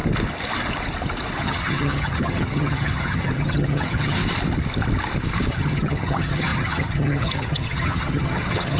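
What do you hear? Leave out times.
Wind buffeting the microphone over the rush and splash of water along the hull and outriggers of a Hobie Mirage Tandem Island sailing trimaran under way.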